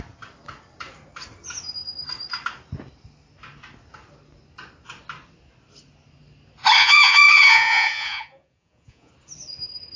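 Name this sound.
rooster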